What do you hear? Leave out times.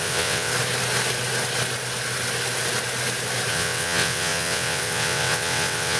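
Stripe Hog line-removal truck at work: its engine and high-pressure pump run steadily under a loud, even hiss from the water-jet head and its vacuum hoses as it strips road paint.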